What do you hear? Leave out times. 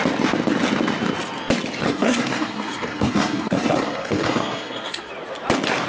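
Military rifles firing blank cartridges in a staged battle.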